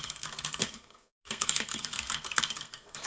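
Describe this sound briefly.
Fast typing on a computer keyboard.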